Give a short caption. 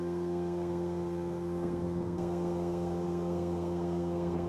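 A Mercury outboard motor pushing an inflatable boat, running steadily at cruising speed with water rushing under the hull.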